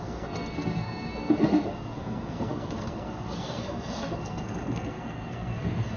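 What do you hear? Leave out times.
Electric rapid train running, heard from inside the front car.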